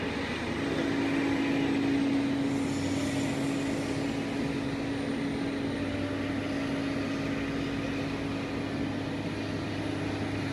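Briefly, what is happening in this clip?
A large material handler with a grab running as it swings its boom to unload coal.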